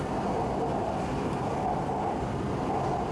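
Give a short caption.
Steady running noise of a Shanghai Metro Line 9 train at speed, heard from inside the car: an even low rumble of wheels on rail and motors.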